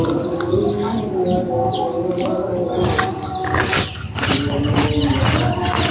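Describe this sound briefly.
Chickens clucking, faint, among many short falling chirps of birds, with a few sharp clicks along the way.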